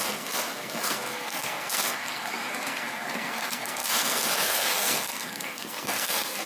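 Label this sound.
plastic bag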